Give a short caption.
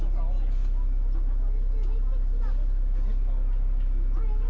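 Steam locomotive standing at the platform, venting steam with a loud, steady hiss.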